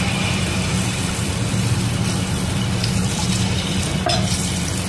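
Rice-flour malpua batter frying in hot oil in a deep pan: a steady sizzle, with one sharp click about four seconds in.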